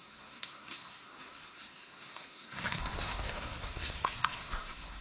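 Scattered light steps and twig snaps through dry brush, then a low rumble comes in about three seconds in, and a single loud shotgun blast goes off just before the end.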